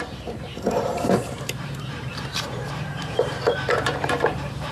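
Plastic spool of flux-core welding wire being handled and pushed onto a MIG welder's spool holder: sharp clicks and knocks, one about a second in and a quick run of them near the end.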